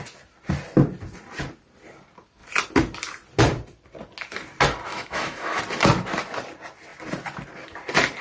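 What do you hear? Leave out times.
Cardboard shipping box being torn open by hand: irregular ripping and scraping of cardboard with sharp knocks and snaps.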